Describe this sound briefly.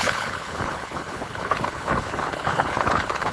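Vehicle driving along a highway: steady road and engine noise with wind rushing over the microphone.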